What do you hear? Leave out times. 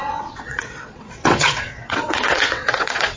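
Clear plastic blister packaging crinkling and crackling as it is handled and opened, in three short spells of crackle with pauses between.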